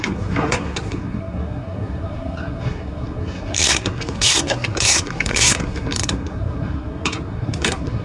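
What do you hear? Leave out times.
Socket ratchet with a 14 mm socket clicking in repeated bursts as it is swung back and forth, loosening a motorcycle's front brake caliper bolts.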